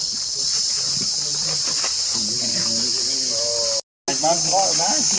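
Steady, high-pitched drone of an insect chorus, with faint wavering vocal sounds underneath. The sound cuts out completely for a moment about four seconds in, then resumes.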